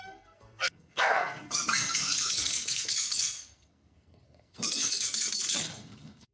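Two corgis scuffling, snarling and barking in two rapid, noisy bursts of a couple of seconds each, with a short pause between.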